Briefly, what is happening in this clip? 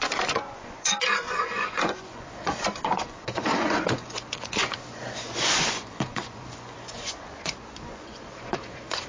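Irregular clicks, knocks and light rattles from a wind-up gramophone's shellac record and parts being handled.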